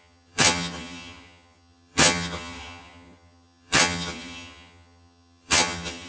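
Windham Weaponry 20-inch M16A4-pattern 5.56 mm rifle firing four aimed semi-automatic shots, one every second and a half or so. Each shot echoes and dies away within about a second.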